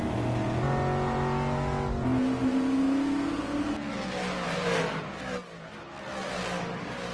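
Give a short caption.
Dirt-track race cars' engines running loud as the cars race past on the oval, their pitch rising under acceleration and dropping as they pass or lift off, with several abrupt changes as one pass gives way to the next.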